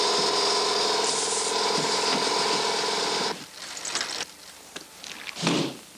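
A small motor running with a loud, steady buzz for about three and a half seconds, then cutting off abruptly, followed by a few quieter brief sounds.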